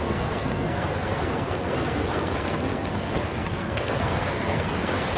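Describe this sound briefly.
Small harbour waves lapping and splashing against shoreline rocks, with a steady low rumble underneath.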